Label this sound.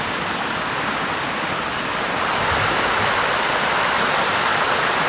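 stream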